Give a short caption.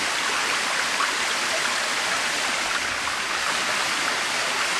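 Small waterfall splashing over rock: a steady rush of falling water.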